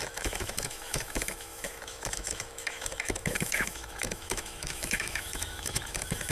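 Typing on a computer keyboard: irregular key clicks in quick runs with short pauses, a few strokes louder than the rest.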